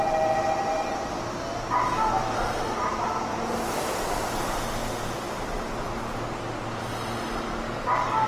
Meitetsu Nagoya Station / 名鉄名古屋駅